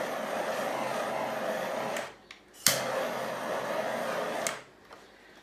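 Handheld butane torch flame hissing steadily as it is passed over wet acrylic pour paint. It cuts off about two seconds in, is relit with a sharp click a moment later, and runs for about two more seconds before it stops.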